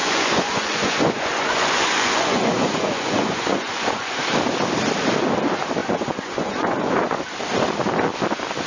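Sea surf breaking and washing through shallow water, with wind buffeting the microphone.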